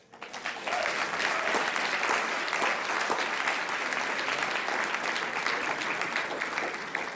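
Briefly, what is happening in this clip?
Audience applauding.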